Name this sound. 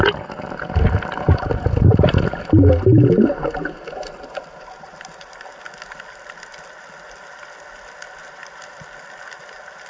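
water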